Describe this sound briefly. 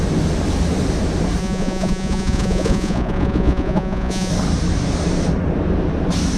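Paint booth running: steady rumble of the booth's air handling, overlaid with the hiss of a spray gun that stops briefly a handful of times as the trigger is released and resumes.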